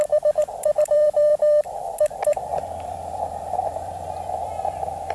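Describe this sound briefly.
Morse code on a low-power (QRP) CW transceiver, heard through the receiver's narrow audio filter over a steady band of receiver hiss. The operator's own sidetone is loud as he sends with a key paddle, with sharp clicks throughout.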